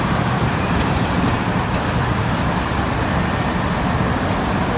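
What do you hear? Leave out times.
Steady city traffic rumble: a constant low hum of distant road traffic with no single vehicle standing out.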